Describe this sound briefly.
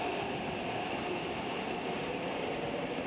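Saitama Railway 2000-series electric subway train pulling out of an underground station.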